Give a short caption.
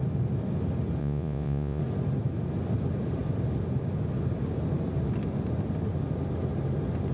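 Steady cabin noise inside an Embraer 190 in its climb after takeoff: the low drone of its GE CF34-10E turbofan engines mixed with rushing airflow, unchanging throughout, with a few faint steady tones over it.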